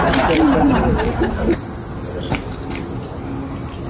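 Crickets chirping in a steady high trill. Voices and chatter die away over the first couple of seconds, and a few faint clicks sound.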